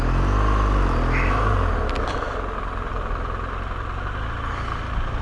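BMW R1200GS flat-twin boxer engine running at low speed in town, its note rising and falling once in the first couple of seconds and then running steadily, with road and wind noise.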